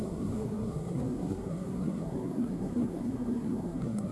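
Steady engine and road noise heard inside the cabin of a moving car, with a low, even hum.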